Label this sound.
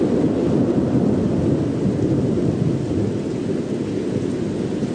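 thunder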